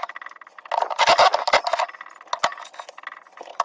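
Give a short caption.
Cordless drill driving screws into a wooden cabinet floor to fasten the metal rail of a pull-out wire organizer, the drill whirring in short spells among sharp clicks and metal clinks.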